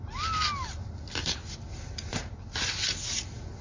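Small metal nail clipper cutting a kitten's claws: a few light clicks, then one sharp snap about two and a half seconds in, with handling rustle just after. A brief high squeak rises and falls near the start.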